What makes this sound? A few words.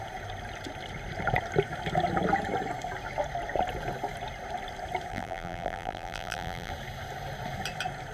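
scuba bubbles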